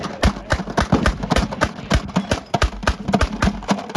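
Replica M1862 .58-calibre hand-cranked Gatling gun firing as its crank is turned: a steady string of sharp shots, about four a second.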